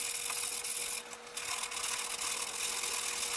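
Sandpaper rubbed by hand back and forth over a wooden ukulele body, a steady dry scratching hiss with a short break about one and a half seconds in.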